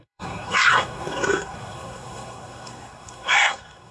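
The tail of a lion's roar cuts off at the very start. Then a cougar gives short, high, whistle-like chirps that rise and fall in pitch, the loudest about a second in and another near the end.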